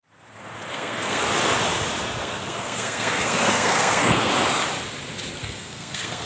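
Wind buffeting a phone's microphone outdoors, a steady rushing noise that starts a moment in, swells to its loudest about four seconds in, then eases.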